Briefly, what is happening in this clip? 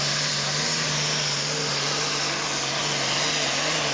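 Pulling tractor's diesel engine running steadily at full power as it drags the weight sled, its pitch holding level. Recorded through a faulty microphone.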